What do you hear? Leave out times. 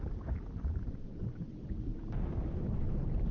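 Erupting volcano: a deep, continuous rumble that surges and eases, with irregular crackling over it, as from a lava fountain and flowing lava.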